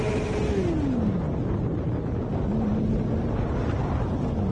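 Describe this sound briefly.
Motorcycle engine running under way, its pitch sliding down and back up with the throttle.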